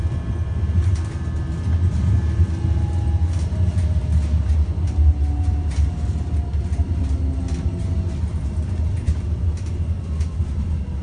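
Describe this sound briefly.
Ride noise inside a Class 399 Citylink tram-train in motion: a steady low rumble of wheels on rail, with the electric drive's whine sliding slowly up and down in pitch and scattered sharp clicks from the track.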